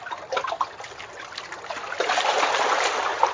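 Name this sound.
water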